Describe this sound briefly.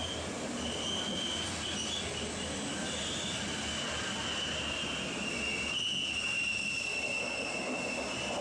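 Passenger coaches of an ÖBB Nightjet night train rolling past along the platform, with steady rolling noise and some clickety-clack from the wheels. Wheel squeal rises and fades in several high tones that drift slightly in pitch.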